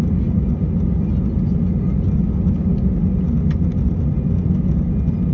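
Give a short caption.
Steady low rumble of an Airbus A320 heard from inside the cabin as the airliner taxis on the ground, with engine noise and the rolling of the gear blended together. The level stays even throughout, with no spool-up to takeoff power.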